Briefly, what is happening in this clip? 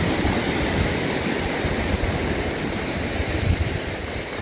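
Ocean surf breaking and washing over a flat rock shelf, a steady rush, with wind buffeting the microphone.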